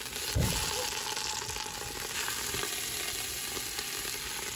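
Beef roast searing in hot oil in a stock pot: a steady sizzle with a few sharp pops, and one low thump about half a second in.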